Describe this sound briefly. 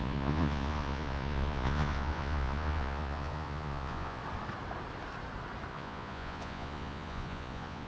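A motor vehicle going by.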